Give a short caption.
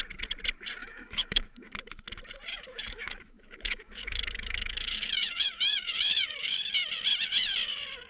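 Rushing water and rattling at an underwater trolling camera as a salmon takes the spoon and thrashes on the line.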